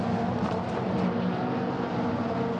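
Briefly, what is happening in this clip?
Several Caterham Seven race cars with four-cylinder engines running hard past the trackside.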